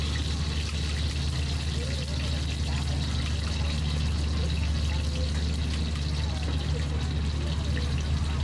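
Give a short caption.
Fork beating raw eggs in a plastic bowl, a light clicking and sloshing, over a steady low hum of background machinery and faint voices.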